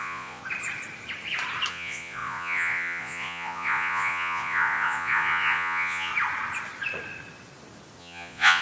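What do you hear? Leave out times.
Several wild birds singing and calling together.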